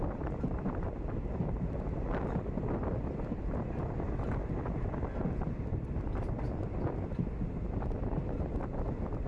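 Wind buffeting the microphone of a phone held at the window of a moving train, over the steady rumble of the train running along the track.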